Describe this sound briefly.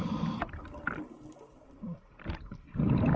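Scuba diver breathing through a regulator underwater.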